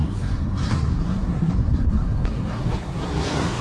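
Wind buffeting the microphone: a steady low rumble, with one faint click about halfway through.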